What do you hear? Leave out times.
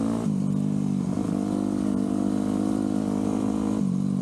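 Yamaha YZ125 two-stroke single-cylinder motocross bike running under way, its revs climbing and dropping again and again as the rider works the throttle.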